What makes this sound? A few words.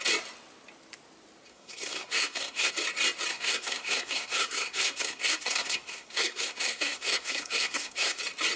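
hand saw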